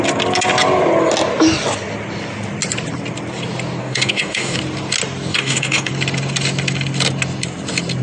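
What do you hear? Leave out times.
Irregular metallic clicks and clinks from an Allen key working steel bolts fitted with anodized fender washers, as they are turned and handled, over a low steady hum.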